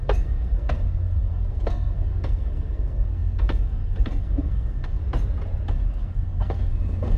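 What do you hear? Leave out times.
Narrow-gauge forest railway train behind a DL-41 diesel locomotive, running steadily. It makes a continuous low rumble.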